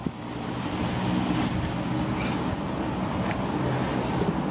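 Hot water poured from a stainless stovetop kettle into a steel mug, over a steady low rumble, with a light knock just after the start.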